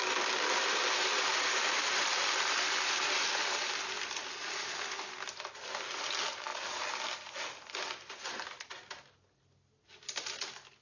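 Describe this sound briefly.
Expanded clay pebbles (hydroton) poured from a plastic tub into a plastic grow-bed bucket.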